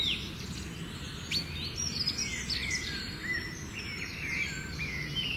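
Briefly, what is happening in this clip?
Birds singing: many short chirps and trills, over a low steady background hum.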